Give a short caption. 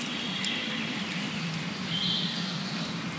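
Songbirds singing in the woods: scattered short high songs and chirps.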